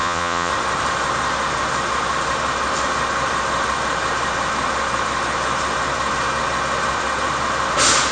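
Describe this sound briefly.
KiHa 47 diesel railcar idling with a steady hum.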